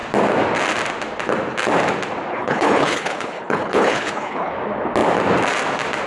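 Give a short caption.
Black Cat Kaboom 49-shot roman candle cake firing.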